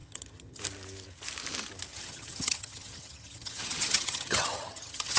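Footsteps rustling and crackling through leaves and undergrowth. A pigeon coos in the background about half a second in.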